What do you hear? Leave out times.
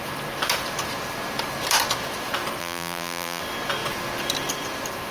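Scattered small clicks and taps of fingers working thin Wi-Fi antenna cables into the plastic case of a Fujitsu Lifebook AH531 laptop.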